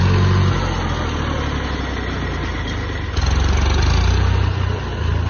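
Tractor's diesel engine running steadily as it pulls a cultivator. It drops in loudness about half a second in and swells again about three seconds in.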